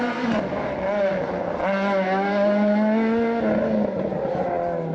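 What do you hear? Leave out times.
Rally car engine revving hard through a run of bends, its pitch climbing and dropping again and again as the driver accelerates, changes gear and lifts.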